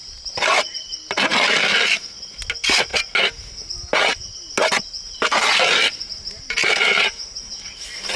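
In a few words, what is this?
hand mixing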